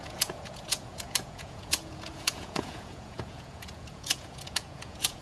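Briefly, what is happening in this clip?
Ratchet strap being cranked to pull woven wire fencing taut through a fence stretcher bar.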